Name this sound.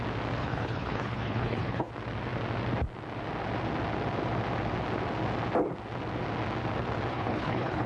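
axe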